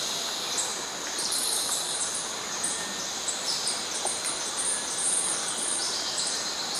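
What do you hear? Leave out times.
Amazonian rainforest insect chorus.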